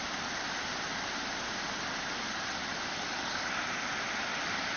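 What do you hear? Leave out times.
Water rushing steadily over a reservoir spillway as the reservoir overflows, an even, unbroken roar of falling water.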